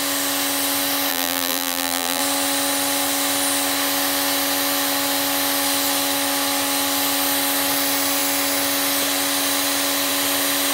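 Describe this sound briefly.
Small electric motor of a homemade vacuum-forming rig running with a steady, unchanging whine.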